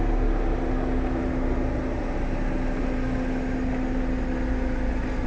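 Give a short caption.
A steady machine hum with a constant low drone over even background noise.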